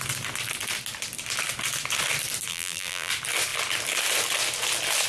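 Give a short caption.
Thin clear plastic wrapper crinkling and rustling as a large fan makeup brush is worked out of its sleeve.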